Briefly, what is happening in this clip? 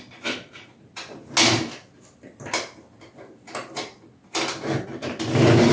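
Metal sink mounting clips clicking and knocking against the stainless steel sink rim and countertop underside as they are worked into place by hand.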